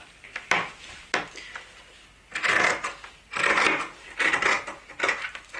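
Fabric shears cutting through fabric on a tabletop: a series of snips as the blades close again and again, roughly one every half-second to second, with a couple of sharp blade clicks about half a second in.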